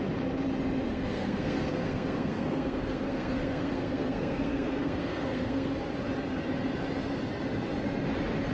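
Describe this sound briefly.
Double-stack intermodal freight train rolling past at close range.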